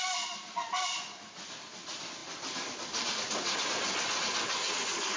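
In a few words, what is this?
steam locomotive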